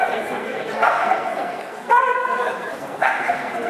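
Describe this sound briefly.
An agility dog barking and yipping repeatedly during its run, with a person's voice calling over it.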